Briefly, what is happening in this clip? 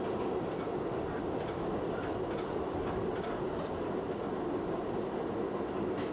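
R68A subway car running along the track, heard from inside the car: a steady loud rumble of wheels and running gear with a steady hum and scattered clicks from the rails.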